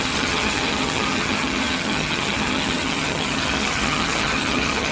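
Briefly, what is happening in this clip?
Viomi V2 Pro robot vacuum running: a steady, even whir with a faint high tone over it.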